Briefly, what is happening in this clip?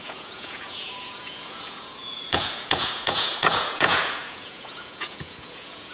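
A hatchet striking wooden boards and stakes.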